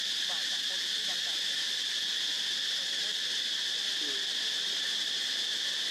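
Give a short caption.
Steady, high-pitched drone of a forest insect chorus.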